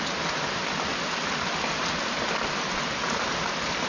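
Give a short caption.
Rain falling steadily: an even patter of many small drop ticks.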